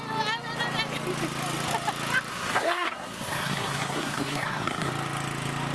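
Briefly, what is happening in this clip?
A small engine running with a steady hum, with people's voices and calls from the crowd over it.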